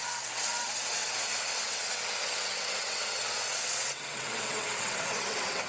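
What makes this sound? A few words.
tractor engine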